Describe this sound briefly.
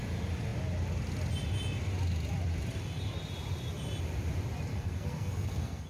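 Street traffic: a steady low rumble of vehicle engines with short vehicle-horn toots several times.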